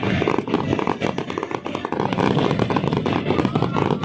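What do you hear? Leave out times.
Dense fireworks barrage: many aerial shells bursting and crackling at once in a continuous run of overlapping bangs.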